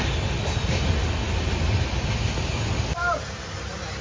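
Steady rumble and rattle of a moving Indian Railways passenger coach, heard from inside the coach. About three seconds in it cuts off abruptly to a quieter background with a brief voice.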